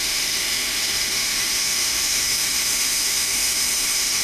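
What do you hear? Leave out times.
Hot air rework gun blowing a steady hiss of hot air onto a small surface-mount chip to melt its solder for removal with tweezers.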